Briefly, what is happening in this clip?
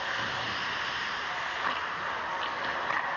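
Steady noise of an indoor ice rink during play.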